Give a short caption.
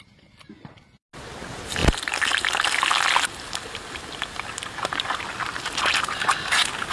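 A few faint clicks.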